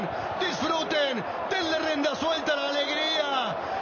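A man's excited, shouted commentary running on without a break, with some long drawn-out cries.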